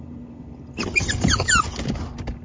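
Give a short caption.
A Newfoundland dog making noises right at the microphone, with its metal chain collar jingling, in three short bursts.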